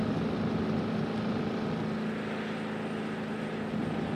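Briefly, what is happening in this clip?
Steady whine and hum of helicopter turbine machinery running.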